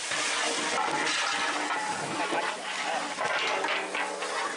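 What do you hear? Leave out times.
Food sizzling and being stirred in a large metal cooking pot over a wood fire: a steady hiss.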